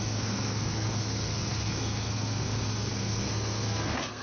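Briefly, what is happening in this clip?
Farm machinery engines running steadily, changing abruptly in level and tone several times. First a feed truck runs with a steady low hum while its box is raised to unload.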